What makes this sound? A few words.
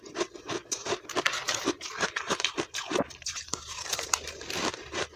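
ice chewing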